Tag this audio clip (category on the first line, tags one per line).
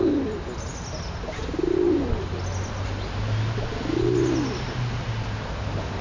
Soundscapes > Urban
Jardins
Montbau
Pigeons
Pleasant
Traffic